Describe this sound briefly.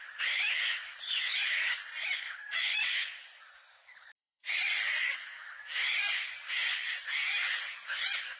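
Gang-gang cockatoo calling: a long run of grating, creaky calls, some in quick series and some packed into dense bouts.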